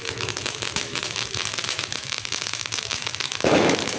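A string of small firecrackers (a ladi) going off on the ground in a rapid, uneven run of small pops and crackles, with one louder burst near the end.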